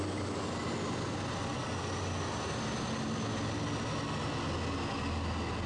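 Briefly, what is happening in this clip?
Scania V8 truck engines on open, straight-through exhaust pipes driving past, loud, the engine note rising and falling in steps as they pull away through the gears.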